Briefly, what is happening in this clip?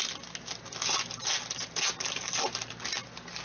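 Foil wrapper of a Panini Prizm football card pack being torn open and crinkled by hand.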